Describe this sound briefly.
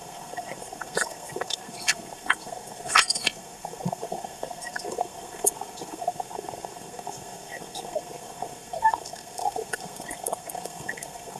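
Paper and card being handled on a desk: a few short crinkles and sharp taps as sheets are picked up, laid down and pressed, over a low steady hum.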